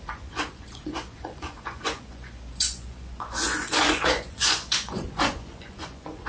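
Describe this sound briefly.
Close-up eating sounds of a paprika (bell pepper) cup stuffed with mashed sweet potato: crisp crunching bites and wet chewing clicks.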